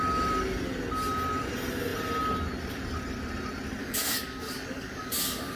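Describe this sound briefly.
Semi-truck backing a trailer.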